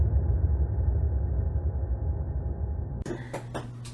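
A muffled, bass-heavy rumbling sound, edited in under a title graphic, fading slowly and cut off abruptly about three seconds in. What follows is quiet room tone with a few faint clicks.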